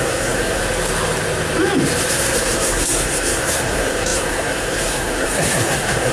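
Takeaway food packaging, a McNuggets cardboard box and its bag, rustling and crinkling in short bursts as it is handled, over a steady room hum.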